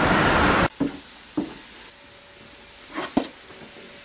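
Loud outdoor traffic noise cuts off suddenly about a second in. It gives way to a quiet room with a few short knocks and taps from books being handled on a shelf, over a faint steady hum.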